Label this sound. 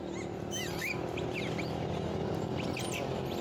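monkey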